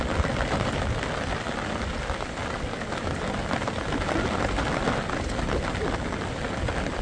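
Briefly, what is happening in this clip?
Steady rain falling, an even hiss of drops that holds at one level throughout.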